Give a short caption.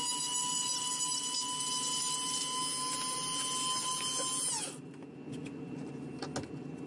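Flex-shaft rotary tool drilling a hole through a plastic model hull.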